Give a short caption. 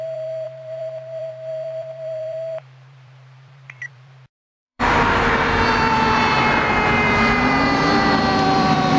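Fire station alert tones: a low hum with a short high beep.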